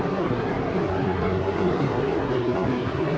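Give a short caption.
Steady drone of a large Ro-Ro passenger ferry's machinery heard across the harbour as the ship pulls away from its berth, a constant hum with a few held tones. Wind rumbles on the microphone throughout.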